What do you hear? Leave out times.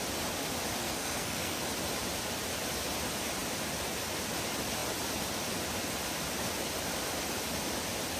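Small waterfall cascading down rock steps close by: a steady, even rush of falling and splashing water.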